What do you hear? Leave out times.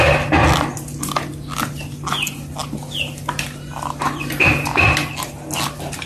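Short, high squeaks from an animal, each falling slightly in pitch, scattered among soft clicks and taps.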